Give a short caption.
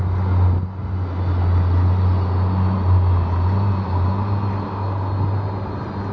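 Airbus A330 taxiing past at idle power.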